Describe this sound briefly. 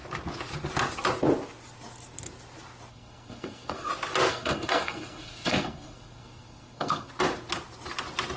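Hand screwdriver turning small screws into a printer's plastic housing, with the clatter of handling the parts: irregular light clicks and ticks of metal on plastic, and a few louder clicks and knocks in clusters.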